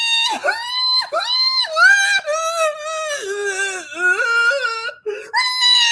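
A man singing and wailing loudly in a high falsetto, without words. He holds long notes that swoop and step downward in pitch, breaks off briefly, then launches into another high held note.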